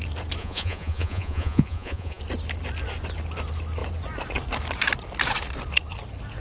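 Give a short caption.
Close-up mouth sounds of someone eating grilled chicken and raw vegetables.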